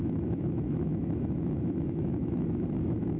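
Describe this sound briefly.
Steady, loud low rumble of a Boeing 737-800's CFM56-7B turbofan engines and airflow, heard inside the passenger cabin as the airliner climbs after takeoff.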